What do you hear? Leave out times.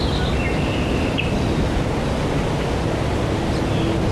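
Wild birds giving short, falling calls scattered through, over a steady outdoor background hiss.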